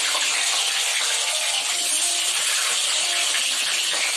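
Potato pieces sizzling as they fry in hot mustard oil in a kadai, a steady even hiss.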